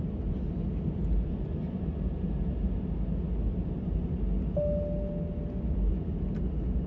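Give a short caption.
Cabin noise of an Airbus airliner taxiing: a steady low rumble from the jet engines at idle and the rolling gear.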